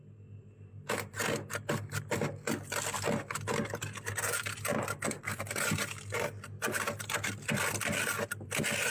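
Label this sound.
frost scraping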